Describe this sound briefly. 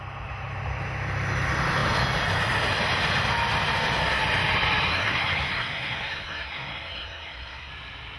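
KiHa 40-series diesel railcar passing close by and running away into the distance.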